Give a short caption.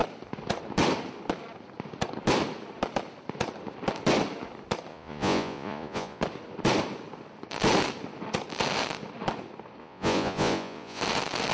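A 19-shot, 1.25-inch firework cake firing.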